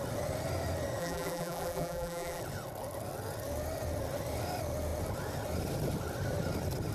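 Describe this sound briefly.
Kyosho Blizzard SR radio-controlled snowcat's electric motor and drivetrain whining as it drives its tracks over snow and gravel.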